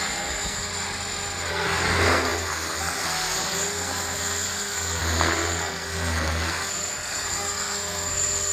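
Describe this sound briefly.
Align T-Rex 500 radio-controlled helicopter in flight: a steady, slightly wavering high whine over rotor noise that swells and fades again and again as it manoeuvres.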